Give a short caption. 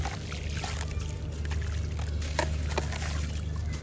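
Wet sand-cement chunk crumbling in the hands: gritty crunching and crackling, with bits dropping and splashing into a tub of water.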